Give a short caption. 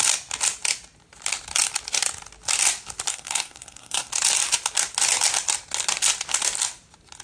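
A plastic speedcube being turned fast by hand: rapid runs of clicking and clacking layer turns in bursts, with brief pauses between them.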